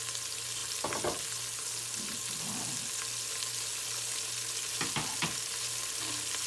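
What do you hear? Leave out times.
Tomatoes, onions and garlic sizzling in oil in an aluminium pot, the sautéing stage where the tomatoes are left to soften.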